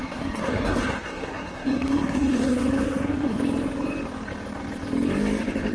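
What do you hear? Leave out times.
Enduro motorcycle engine running and revving up and down on the throttle.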